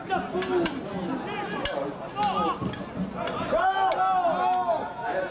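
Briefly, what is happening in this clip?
Several voices shouting and calling over one another on a football pitch, players and onlookers.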